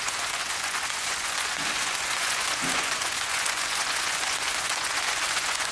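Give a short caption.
Steady rain falling on a pond, an even hiss that holds at one level throughout.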